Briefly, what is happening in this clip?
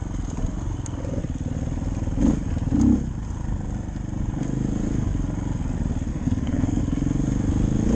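Dirt bike engine running while being ridden along a rough forest trail.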